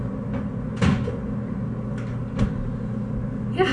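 Knocks from a kitchen refrigerator as something is put away and the door is shut: a sharp knock about a second in, a lighter one a second and a half later, and a short noise near the end, over a steady low hum.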